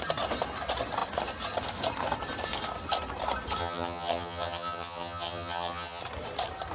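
Horses' hooves clip-clopping as horse-drawn carriages pass, a dense, uneven run of hoof strikes.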